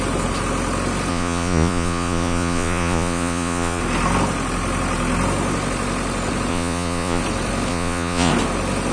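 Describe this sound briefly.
JCB backhoe loader's diesel engine running steadily while its bucket works a mud-stuck tractor trolley, with a handful of sharp knocks scattered through.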